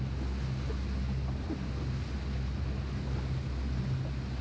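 Boat engine running steadily while the boat is underway, a constant low hum, with wind on the microphone and water rushing past the hull.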